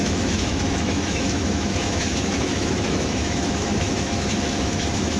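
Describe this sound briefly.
Inside the cab of a Hitachi PHA-20 diesel-electric locomotive under way: steady engine and wheels-on-rail running noise.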